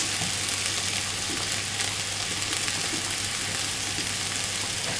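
Diced shallots and ginger sizzling steadily in sesame oil in a hot pan.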